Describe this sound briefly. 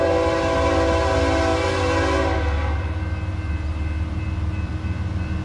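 BNSF ES44DC diesel locomotive's five-chime Nathan K5HL air horn sounding a long blast, a short one and a longer final blast, over the low rumble of the locomotive growing louder as it approaches.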